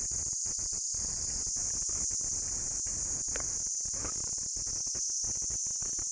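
Steady, high-pitched shrilling of an insect chorus, unbroken throughout.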